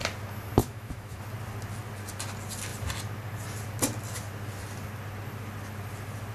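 A kitten's paws and claws knocking, tapping and scrabbling on a hard diatomaceous-earth bath mat as it pounces and rolls: scattered sharp taps, the loudest just under half a second in and another about three and a half seconds in, with a cluster of lighter ticks in between, over a steady low hum.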